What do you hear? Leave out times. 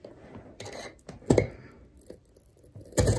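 Box cutter scraping and slicing through the tape and cardboard of a shipping box.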